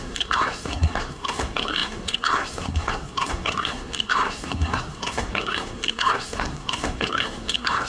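A person chewing raw mullet sashimi close to the microphone: soft, wet chews in a steady rhythm, a little more than one a second.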